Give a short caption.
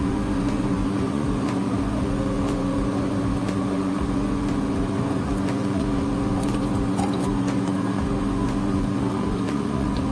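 A steady, even hum with several held tones.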